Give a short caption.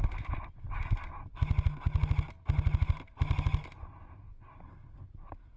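Bursts of airsoft gunfire, rapid clicking strings, mixed with rustling and knocks from pushing through tall grass and with shouted voices.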